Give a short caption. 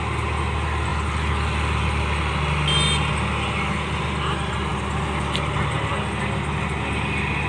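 Combine harvester's diesel engine running steadily as the machine drives over a grassy field, growing louder as it comes closer.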